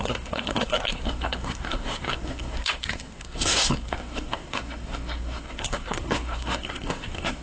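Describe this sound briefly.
Close-miked eating sounds: chewing mouthfuls of cream pasta with onion and green chilli, a run of small clicks with a few louder mouth sounds now and then.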